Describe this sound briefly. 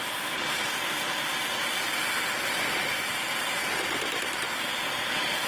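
A horizontal metal-cutting bandsaw running and cutting steel, with a steady whine.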